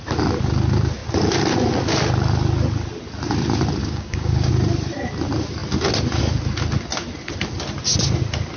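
Silver tabby domestic cat purring, the low purr swelling and fading in waves about every two seconds as she breathes. Brief rustling sounds are mixed in while she is petted.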